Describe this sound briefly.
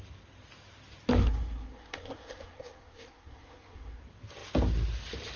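Objects knocked down onto a wooden tabletop.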